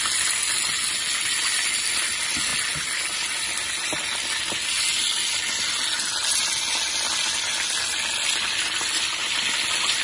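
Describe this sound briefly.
Hot oil sizzling steadily in a frying pan as minced-meat seekh kebabs shallow-fry, a dense even hiss with a few faint pops.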